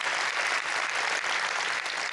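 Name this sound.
applause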